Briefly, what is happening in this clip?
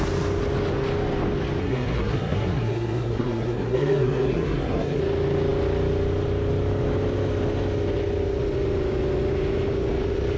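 Honda Talon X4 side-by-side's engine running at trail speed.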